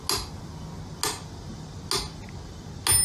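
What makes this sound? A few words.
ticking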